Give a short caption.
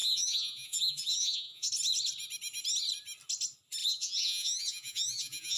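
Cinereous tit (gelatik batu) calls, played as a trapping lure: dense, rapid high chirps and trills that run almost without a break, with only a few short pauses.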